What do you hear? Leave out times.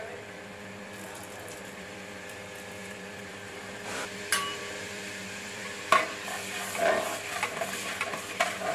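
Hot oil sizzling in a large aluminium pot as whole spices are cooked.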